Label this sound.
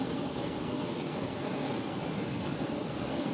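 propane burner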